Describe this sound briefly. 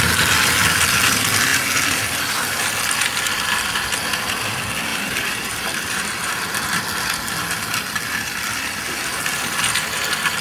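Battery-powered knockoff TOMY-style plastic Thomas toy locomotive running on plastic track: its small motor and gears whir with a rattly clatter.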